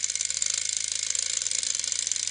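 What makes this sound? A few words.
floppy drive motor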